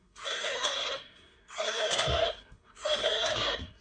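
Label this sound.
toy robot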